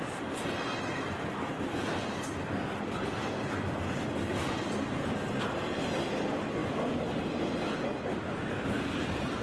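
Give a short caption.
Double-stack intermodal container train's well cars rolling past close by: a steady, loud rumble of steel wheels on rail with clickety-clack clicks as the wheels cross rail joints.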